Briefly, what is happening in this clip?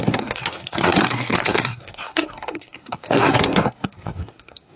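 Plastic dog-treat bags rustling and crinkling as they are handled and rummaged through, in two bursts.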